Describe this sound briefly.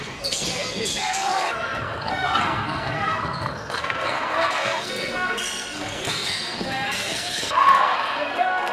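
Basketball game in a gymnasium: a ball bouncing on the court amid crowd voices and chatter echoing in the hall.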